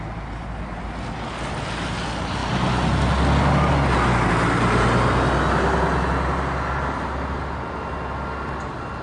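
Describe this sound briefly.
City street traffic: vehicles passing one after another.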